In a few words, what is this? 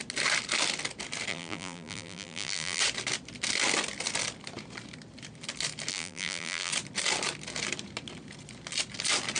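card pack wrapper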